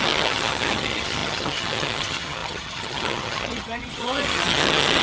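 Steady rushing of wind on the microphone and waves on the shore, with a faint voice about four seconds in.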